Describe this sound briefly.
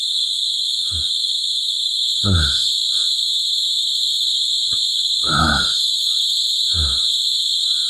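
Steady, loud chorus of forest insects, a continuous high-pitched drone.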